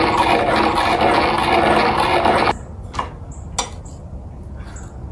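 Bench grinder spinning down after being switched off, a steady whir falling slowly in pitch, which stops about two and a half seconds in. A couple of light clicks follow.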